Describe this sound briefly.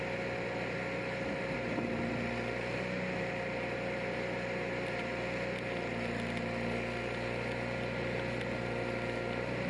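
Stick welding: the arc sizzling steadily, over the drone of an engine running at a constant speed, as from an engine-driven welder or generator.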